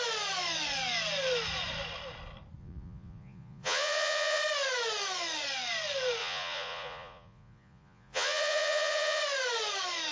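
MTB Neo-Hellcat flywheel motors in a Nerf blaster, run on a 3S LiPo, revved three times. Each time a high whine snaps up to full speed almost at once, holds for a moment, then falls steadily in pitch over a couple of seconds as the flywheels spin down.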